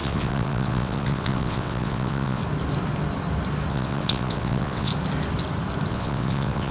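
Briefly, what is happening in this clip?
Cats chewing raw beef chunks from ceramic bowls.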